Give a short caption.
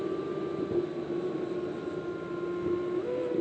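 Car driving on a highway, heard from inside the cabin: a steady engine and road drone with tones that slowly shift in pitch, and a few light knocks.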